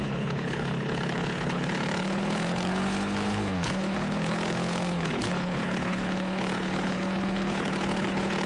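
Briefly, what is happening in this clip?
Honda CRF250L's single-cylinder four-stroke engine running under way, its pitch rising and falling with the throttle.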